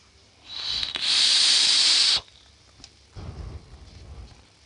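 A vape being puffed: a loud, even hiss lasting about a second and a half as air is drawn through the atomizer, then about a second later a softer, lower breathy rush as the vapour cloud is blown out.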